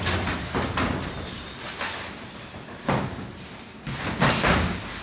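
Boxers sparring in a ring: irregular thuds and slaps of gloved punches landing and feet moving on the ring canvas, the loudest thud near the end.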